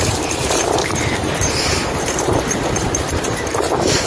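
Footsteps of a person walking on a snowy, slushy pavement, picked up with a steady low rumble of handling and wind noise on the handheld phone's microphone.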